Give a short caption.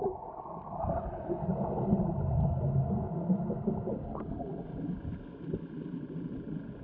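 Sea water heard through a submerged action camera: muffled bubbling and gurgling.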